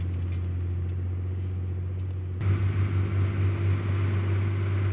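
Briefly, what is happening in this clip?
Fendt Favorit 512 C's six-cylinder diesel engine running steadily under load while pulling a four-furrow reversible plough.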